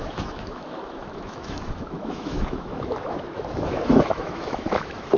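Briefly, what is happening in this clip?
Rushing river water with wind buffeting the microphone, and scattered sharp clicks and knocks over it.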